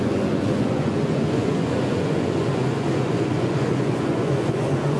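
A pack of dirt-track modified race cars running on the throttle together, their engines making a loud, steady roar that never lets up.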